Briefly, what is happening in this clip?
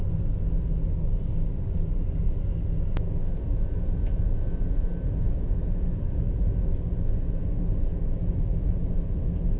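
ICE 1 high-speed train running at speed, heard inside the passenger car as a steady low rumble.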